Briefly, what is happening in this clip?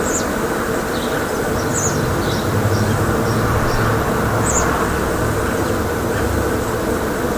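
Steady outdoor background: a constant buzzing hum.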